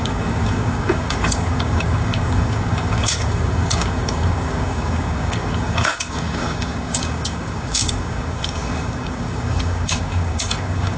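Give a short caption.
3/8-inch socket ratchet on an extension and 5/8 spark-plug socket, loosening a spark plug.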